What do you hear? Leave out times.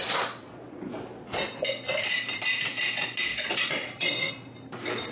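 Rapid runs of clinking, a metal utensil striking a glass jar with a ringing tone, as when stirring.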